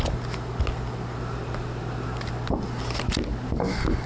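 Angel Answers oracle card deck being handled: a few scattered taps and clicks as the deck comes out of its box and cards are laid out on a cloth, over a steady low hum.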